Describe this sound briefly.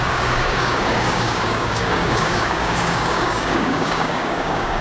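Train passing on the line.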